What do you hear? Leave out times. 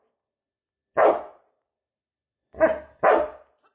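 Labrador retriever barking.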